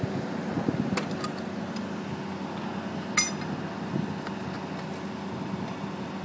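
Scrapyard grab machine's engine running steadily while its claw holds a small car off the ground. A few sharp metal clinks from a wheel brace at the car's wheel, one about a second in and a louder one about halfway.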